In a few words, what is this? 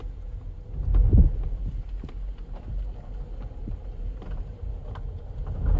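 car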